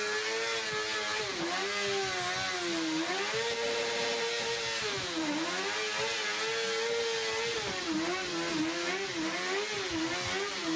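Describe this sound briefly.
Honda CBR600F4i sportbike's inline-four engine held at high revs in a burnout, its pitch swinging up and down with the throttle over the hiss of the spinning rear tyre.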